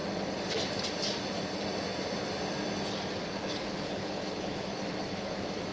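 Hot oil sizzling steadily as cornflour-and-egg coated chicken pieces are dropped in to deep-fry, with a few sharp crackles and spits, the sharpest about half a second in.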